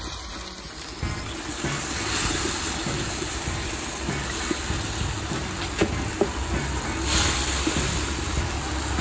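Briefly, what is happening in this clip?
Meat frying in lard on a wide, shallow steel kotlovina pan, sizzling as it is stirred and turned with a wooden spatula; the sizzle swells and fades in waves.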